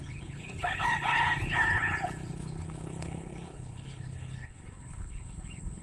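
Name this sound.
rooster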